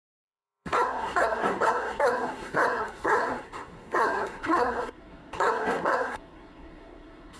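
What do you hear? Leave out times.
A dog barking in a rapid run of short, sharp barks, often in quick pairs.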